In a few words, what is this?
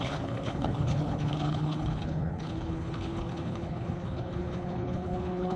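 vehicle engine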